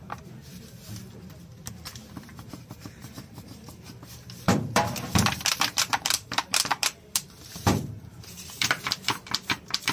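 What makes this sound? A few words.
squeeze bottle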